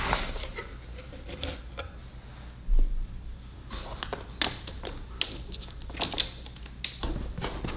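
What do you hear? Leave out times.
Cardboard packaging being handled: a box opened and inner boxes and pieces lifted out and set down on a desk, with irregular scraping, rustling and thunks.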